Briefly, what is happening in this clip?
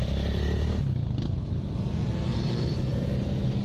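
Engines of quad bikes and side-by-side UTVs driving past one by one, revving up and easing off as they pull away, over a constant heavy low rumble.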